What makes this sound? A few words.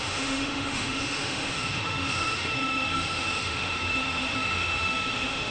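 train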